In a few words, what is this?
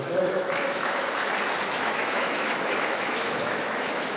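applause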